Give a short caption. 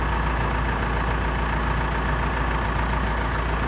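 A steady mechanical hum over a low rumble, with a few faint knocks.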